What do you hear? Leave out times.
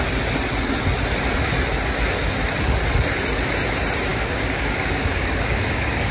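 Steady outdoor ambience: wind gusting on the microphone with an unsteady low rumble, over a constant hiss.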